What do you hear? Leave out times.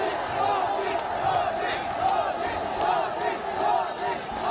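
A large rally crowd shouting and cheering, many voices overlapping at once, loud and unbroken.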